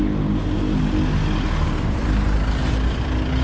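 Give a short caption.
Ambulance van's engine running close by as it pulls past and drives over the railway level crossing.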